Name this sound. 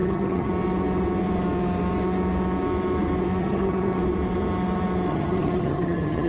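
snowmobile engine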